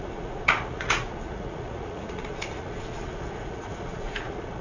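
Handling a plastic kit part and the paper instruction sheet: a few short sharp clicks and knocks, two about a second in and another near the end, with light paper rustling as the page is turned, over a steady low room hum.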